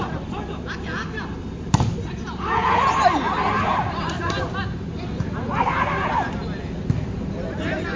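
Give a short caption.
Volleyball rally.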